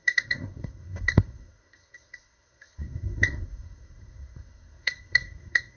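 Geiger counter beeping at irregular intervals, about a dozen short high beeps in all, as it counts radiation from a radioactive thorium-mineral specimen. A low rumble of handling noise lies under the beeps.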